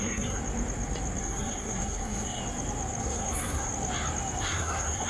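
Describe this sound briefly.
Ambience of the city: a siren wailing and wavering, under a steady high whine.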